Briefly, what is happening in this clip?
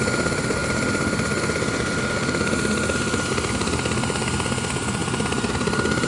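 Turbine helicopter running on the ground with its main rotor turning: a steady rush of rotor noise with a thin high turbine whine held throughout.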